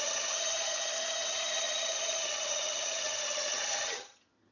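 Electric drill-driver running at one steady speed with an even whine, stopping suddenly about four seconds in, while it undoes the crash-bar bolts on a BMW R1200GS.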